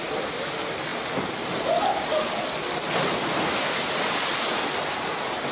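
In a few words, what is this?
splashing water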